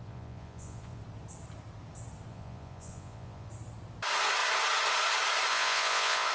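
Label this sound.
floor machine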